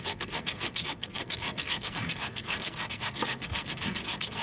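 Folded 150-grit sandpaper rubbed by hand back and forth on a painted metal scooter frame tube, quick rasping strokes about six a second, scuffing off rust ahead of touch-up paint.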